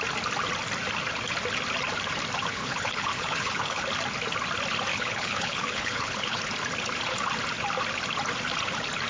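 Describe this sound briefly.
Running water trickling steadily, unbroken throughout.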